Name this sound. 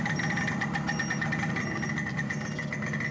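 motorcycle engine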